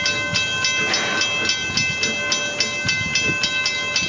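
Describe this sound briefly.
Steam locomotive-hauled train running along the track with a steady, even rhythmic clatter.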